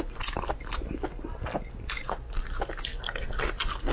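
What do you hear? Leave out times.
A person biting and chewing braised pork belly close to a clip-on microphone, with many short wet mouth clicks coming irregularly.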